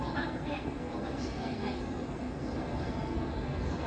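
Steady low rumble of a JR E231-series commuter train running into the platform, with a voice over it.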